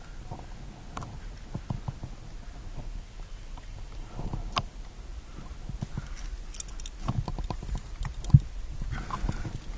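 Irregular scuffs, taps and knocks of a climber's hands and shoes on rock, with a few sharp metallic clicks from carabiners and quickdraws and some low thuds.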